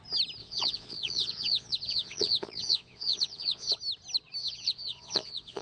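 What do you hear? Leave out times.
Baby chicks and ducklings peeping continuously.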